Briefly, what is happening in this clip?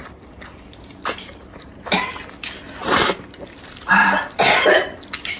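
A person slurping wheat noodles in meat sauce.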